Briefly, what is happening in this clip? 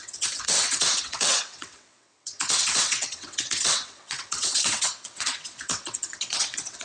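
Typing on a computer keyboard: irregular runs of key clicks.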